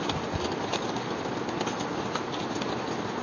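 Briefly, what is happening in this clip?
Paper being folded and creased by hand: faint rustling with scattered small crackles over a steady low hiss.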